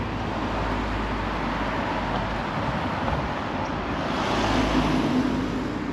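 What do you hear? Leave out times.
A vehicle passing by.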